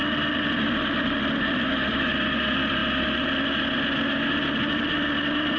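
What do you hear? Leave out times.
Honda CB750 inline-four motorcycle engine running at a steady cruising speed, its note holding nearly level, heard from the bike itself.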